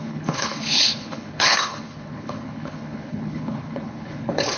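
Metal spoon scraping and clinking against a stainless steel mixing bowl as sliced bell peppers and onions are tossed in seasoning. It comes in a few separate strokes, the loudest about one and a half seconds in and another near the end.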